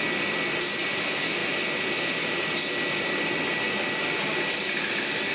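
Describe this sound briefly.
XGJ850 sawdust pellet mill running steadily under load while pressing wood pellets.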